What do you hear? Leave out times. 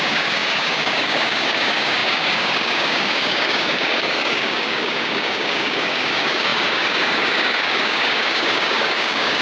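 Fast, shallow stream rushing and splashing over rocks in small rapids, a steady loud rush of water.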